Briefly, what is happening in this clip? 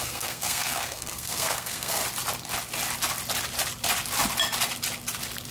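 Plastic-gloved hand tossing and squeezing julienned Korean radish in seasoning.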